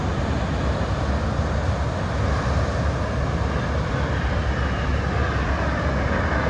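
Jet aircraft engine noise from a smoke-trailing jet making a low pass and pulling up, with a faint whine that falls in pitch about halfway through.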